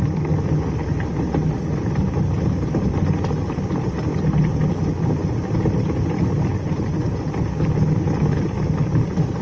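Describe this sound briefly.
Heavy rain pouring down steadily, an even unbroken rush.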